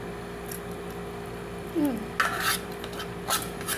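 Chewing a mouthful of boiled egg, then from about halfway through several sharp clinks of a metal fork against dishware, a few in quick succession.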